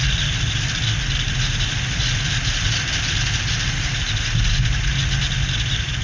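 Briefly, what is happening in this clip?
Car driving along a city street: a low engine rumble with tyre and road noise that builds as the car picks up speed, and two brief thumps.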